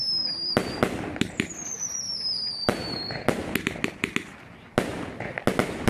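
Fireworks bursting overhead: a quick run of about a dozen sharp bangs at irregular intervals, with two falling whistles in the first half.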